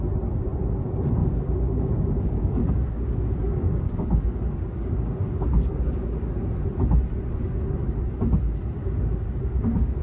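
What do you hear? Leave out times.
Car driving on an expressway, heard from inside the cabin: a steady low rumble of tyres and engine with a constant hum.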